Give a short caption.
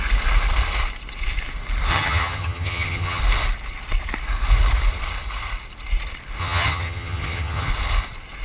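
Wind buffeting the microphone of a moving action camera, a heavy low rumble, with the hiss and scrape of edges on packed snow during a downhill ski-run descent.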